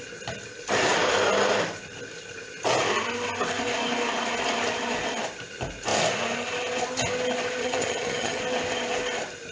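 Electric blender run in several bursts with short pauses between, puréeing cooked artichokes with parsley and mint into a cream.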